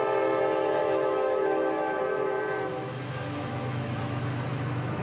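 Union Pacific freight train passing close by, with a locomotive horn sounding one steady chord that stops about three seconds in. Under and after it is the rumble of the locomotives and freight cars rolling past.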